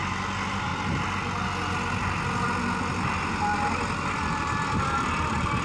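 Massey Ferguson 375 tractor's diesel engine running steadily as the tractor works soil with its rear blade.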